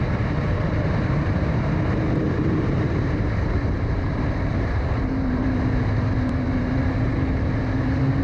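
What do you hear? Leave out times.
Steady wind rush over a helmet-mounted microphone with a Suzuki sport bike's engine running at an even highway cruise underneath.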